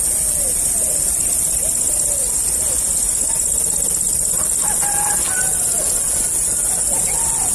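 Insects trilling: a steady, high-pitched, rapidly pulsing chorus.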